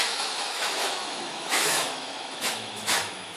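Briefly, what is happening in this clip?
Steel notched trowel scraping tile adhesive across the back of a 60 × 60 cm polished floor tile, back-buttering it before laying.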